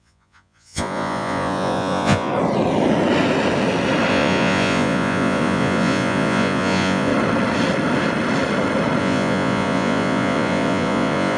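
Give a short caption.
Gas torch flame burning steadily beneath an enamel-coated disc on a trivet, firing the enamel.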